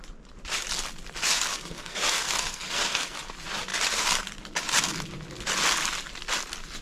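Footsteps crunching through dry fallen leaf litter at a steady walking pace, a crackling crunch with each step.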